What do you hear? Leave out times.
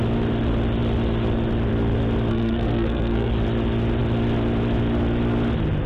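Motorcycle engine running under way.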